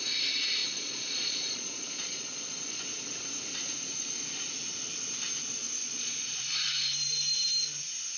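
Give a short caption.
Model steam locomotive's DCC sound decoder playing through its small built-in speaker: a steady steam hiss.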